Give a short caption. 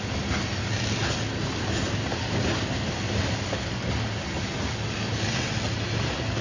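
Freight train of covered hopper cars rolling past: a steady low rumble of steel wheels on rail with faint repeated clicks.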